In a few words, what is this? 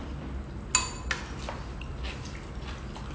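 cutlery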